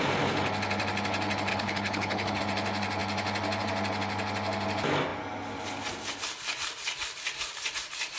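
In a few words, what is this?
sanding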